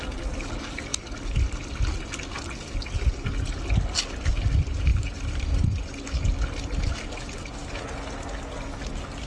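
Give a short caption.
Water trickling and splashing into a basin while a baby monkey's soapy hands and feet are scrubbed and rinsed, with irregular low bumps of handling.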